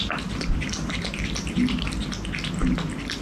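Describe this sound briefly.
A cat eating a snack from a ceramic bowl, making small wet clicking and smacking mouth sounds as it licks and chews.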